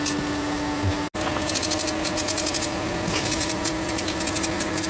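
Aerosol spray can of black paint hissing in many quick short bursts as it is sprayed onto the metal of a wheel arch, over a faint steady hum.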